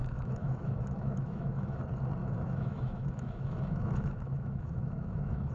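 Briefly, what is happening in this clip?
Riding noise of a mountain bike: wind rushing over the microphone and tyres rolling on gravel and dirt trail, with scattered rattles and clicks from bumps.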